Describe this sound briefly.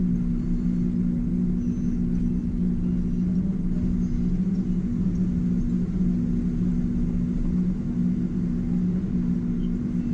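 Steady low drone of a Boeing 777-200ER's GE90 engines and rushing air, heard inside the passenger cabin, with a constant low two-note hum running through it.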